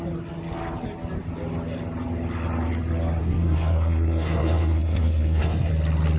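Propeller airplane engine running steadily with a low, even drone. It grows a little louder through the middle and drops back near the end.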